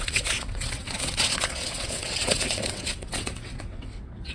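Foil trading-card booster pack crinkling and crackling as it is handled and pulled open, with a dense run of small crackles that thins out about three and a half seconds in.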